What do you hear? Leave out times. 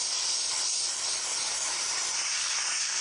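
Dry ice blasting gun spraying a loud, steady hiss of compressed air and dry ice against a car's underside to clean off grime.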